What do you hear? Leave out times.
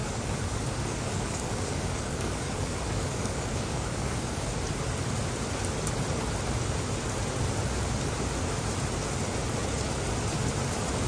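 Heavy rain falling steadily on grass, pavement and leaves: a dense, even hiss.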